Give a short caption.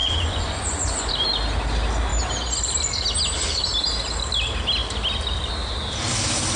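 Small birds chirping and twittering faintly outdoors over a low background rumble.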